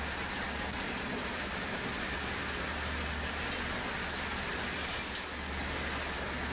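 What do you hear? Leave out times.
Pork tenderloin searing in a hot frying pan.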